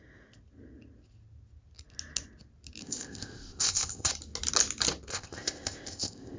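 Crisp plastic crackling and clicking as hands work at the cap and wrapping of a new Edding 5000 acrylic paint marker, trying to get it open. It starts about two seconds in and turns to a quick run of clicks after that.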